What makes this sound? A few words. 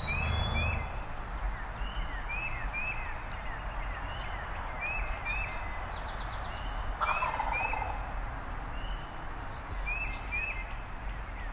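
wild turkey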